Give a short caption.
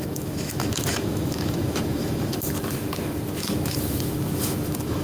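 Sparse clicks and taps from a laptop being handled, its keys and case pressed and tapped.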